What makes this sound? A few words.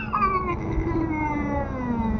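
cat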